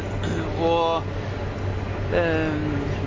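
Claas combine harvester running in a steady low drone as it harvests. A man's voice speaks in three short phrases over it.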